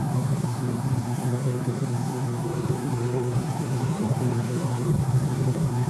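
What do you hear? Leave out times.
Steady mechanical drone with an even hiss from the spray booth's ventilation and the compressed-air spray gun as the coating is sprayed on.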